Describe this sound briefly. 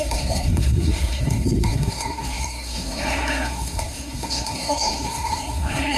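A grazing sheep flock's bells clinking steadily.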